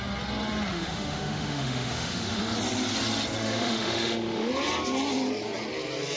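Several junk stock cars' engines revving and accelerating together, their pitches rising and falling over one another.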